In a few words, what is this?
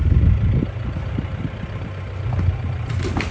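engine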